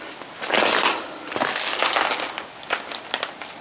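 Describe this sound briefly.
Crinkly rustling and crunching of someone moving about and handling things among debris, in two louder spells.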